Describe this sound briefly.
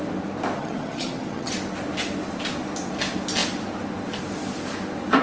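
A motorcycle helmet being pulled on and its chin strap fastened.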